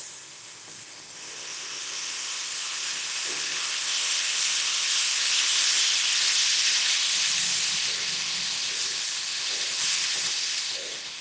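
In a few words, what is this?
steam locomotive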